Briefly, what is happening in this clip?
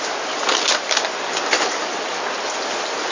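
Steady rain falling.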